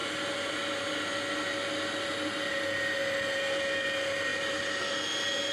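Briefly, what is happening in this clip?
Electric meat grinder running steadily, its motor whining at an even pitch as it grinds minced meat with onions and green herbs through the cutting plate.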